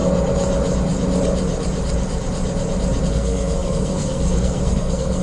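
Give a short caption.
A resin-and-wood ring rubbed back and forth by hand on fine #2000-grit sandpaper, a steady scratchy sanding, over a steady low hum.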